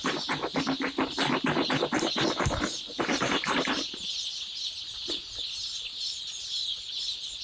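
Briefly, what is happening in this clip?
A large flock of day-old broiler chicks peeping continuously, a dense high-pitched chirping chorus.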